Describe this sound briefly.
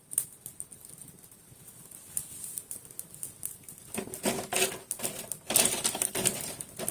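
Irregular light clicks and taps.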